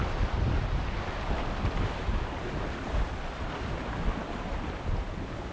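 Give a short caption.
Water rushing and splashing along the hull of a Westsail 32 sailboat heeled over under sail, with heavy wind buffeting on the microphone.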